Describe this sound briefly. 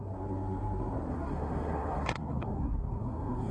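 Car cabin noise while driving: engine and tyre-on-road rumble.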